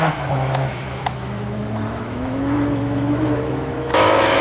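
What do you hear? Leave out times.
Turbocharged rally car engine accelerating hard through the gears, its note rising and dropping back with each shift, over several runs that cut abruptly from one to the next.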